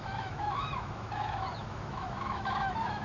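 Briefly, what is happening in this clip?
A flock of common cranes calling in flight, many short overlapping calls throughout, over a steady low hum.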